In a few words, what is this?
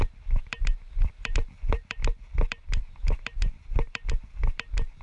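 camera handling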